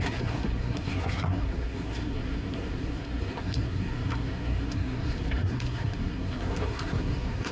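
Knife working through a triggerfish's tough skin and flesh on a cutting board: scattered sharp clicks and scrapes over a steady low hum.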